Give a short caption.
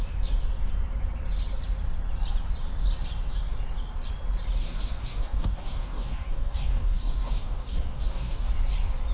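Birds chirping repeatedly over a low rumble.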